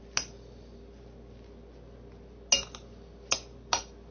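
Metal spoon clinking against a mixing bowl while stirring rice: one clink near the start, a quiet stretch, then four spaced clinks in the last two seconds.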